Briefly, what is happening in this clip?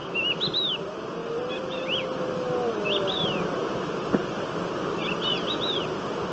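Small birds calling at dawn: short, arched chirps in small groups of two to four, spread through the clip, over a steady background hiss.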